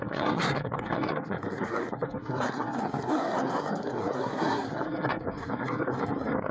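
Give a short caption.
Wind rushing over the microphone of a camera carried by a downhill skier, mixed with the scrape and hiss of skis on packed snow.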